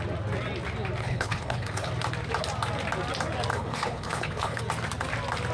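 Spectators clapping for a cyclist approaching the finish line. The claps start about one and a half seconds in and grow thicker, over a steady low hum and some voices in the crowd.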